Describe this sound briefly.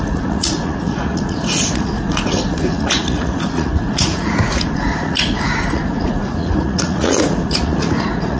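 A person chewing and eating a meal.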